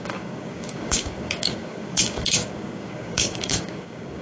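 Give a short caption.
Single-action .45 Long Colt revolver being unloaded through its loading gate: about a dozen sharp metallic clicks at uneven intervals as the cylinder is turned and the brass cartridges are pushed out and drop.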